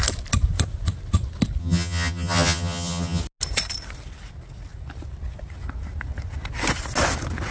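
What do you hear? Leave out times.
Tent fabric and a plastic ground tarp rustling and crinkling as a tent is handled and staked out, with irregular scrapes and a few sharp clicks.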